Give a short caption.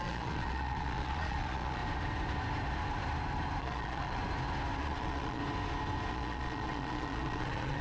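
Polini-kitted moped engine running under way at speed.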